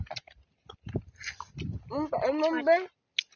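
Chewing and small wet clicks from people eating rice by hand off a banana leaf, with a short spoken phrase just past the middle and a sharp click near the end.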